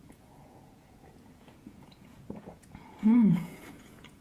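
Soft sips and swallows of tea from a mug, with small mouth clicks. About three seconds in comes a short, loud closed-mouth "mmm" that rises and then falls in pitch.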